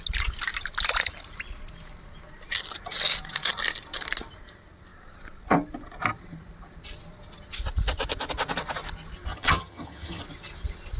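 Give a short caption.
Irregular scraping, clicks and knocks of kitchen utensils against cookware, as in food preparation.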